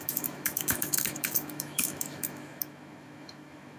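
Computer keyboard typing: a quick run of key clicks as a terminal command is typed, which stops a little over halfway through.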